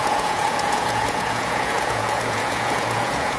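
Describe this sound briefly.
Garden-scale model train running along the track, a steady rushing hiss of wheels on rail with a faint steady whine, slowly fading as the train moves away.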